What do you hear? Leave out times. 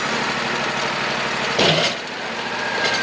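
Wood-Mizer LT40 sawmill's engine idling steadily.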